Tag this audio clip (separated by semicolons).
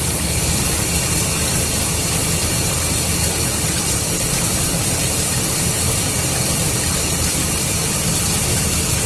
water; shower; 16bit; field-recording